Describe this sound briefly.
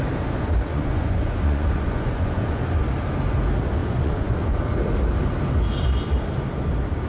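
Steady noise of heavy road traffic.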